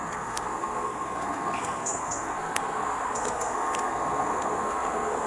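Approaching GWR Class 150 diesel multiple unit: a steady hum of its diesel engines and wheels on the rails, slowly growing louder as it nears. Birds chirp briefly several times over it.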